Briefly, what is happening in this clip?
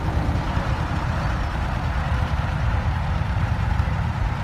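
Several small vintage tractors driving past in a line, their engines running steadily with a low rumble.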